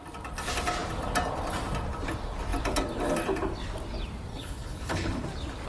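Outdoor ambience at a hand-drawn well, fading in at the start: scattered knocks and clunks of a bucket, rope and plastic jerrycans being handled, with a few faint bird chirps.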